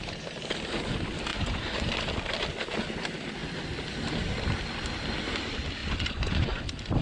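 Wind buffeting a camera microphone on a mountain bike rolling fast down a dry dirt trail, with the tyres and bike rattling and clicking over the bumps. There is a louder jolt near the end.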